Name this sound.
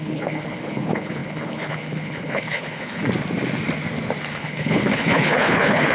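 truck engine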